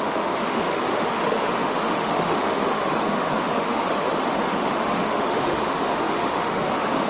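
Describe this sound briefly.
Steady, even rush of river water flowing over a shallow rocky riffle.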